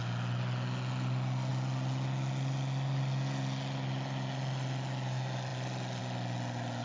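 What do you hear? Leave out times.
John Deere farm tractor's engine running flat out under heavy load as it drags a weight-transfer sled, holding a steady, deep pitch.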